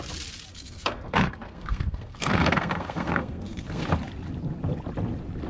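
Boat anchor tossed over the bow: a splash as it hits the water about two and a half seconds in, with the anchor line and chain knocking and running over the gunwale.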